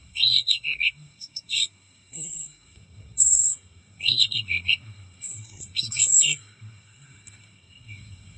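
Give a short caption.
Orange-headed thrush singing.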